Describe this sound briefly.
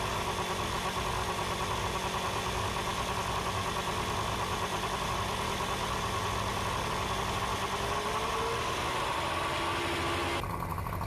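Yamaha 115 hp two-stroke V4 outboard idling steadily with its cowling off. It runs, but not right: the owner suspects the carburetors' needle jets or a clogging fuel filter.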